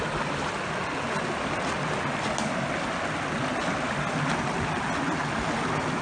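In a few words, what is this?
stream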